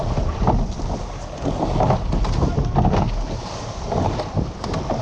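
Wind buffeting the microphone over water rushing along the hull of a rowed surf boat, with a surge of sound about once a second.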